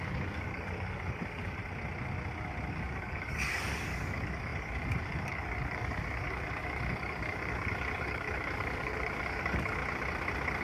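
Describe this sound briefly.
Freightliner semi truck tractor's diesel engine idling steadily.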